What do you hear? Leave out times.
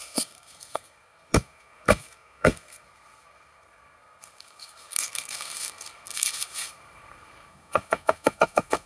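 Curved steel knife chopping garlic on a wooden cutting board: a few single knocks.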